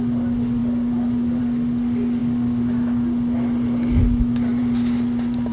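Ceiling fan motor humming steadily as a single clear tone, with a brief low thump about four seconds in.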